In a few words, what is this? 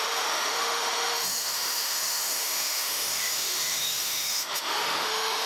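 angle grinder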